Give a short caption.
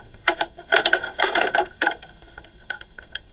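Hard plastic of a toy Starship Enterprise clicking and tapping as it is handled.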